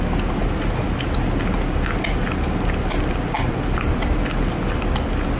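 A West Highland Terrier gnawing a toothbrush-shaped dental chew: faint, irregular crunching and clicking of teeth on the chew.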